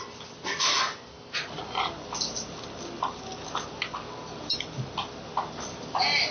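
Light, scattered clicks and crackles of eating at a table: a grilled shrimp's shell being peeled apart by hand, with utensils tapping on plates.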